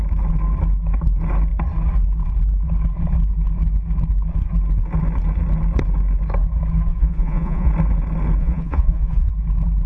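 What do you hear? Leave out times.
Wind buffeting the mountain bike's camera microphone as a steady rumble, with the rattles and knocks of the bike bouncing over a dirt trail.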